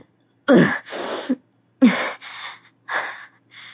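A person's voice letting out a pained, falling 'ah', then a breathy sigh.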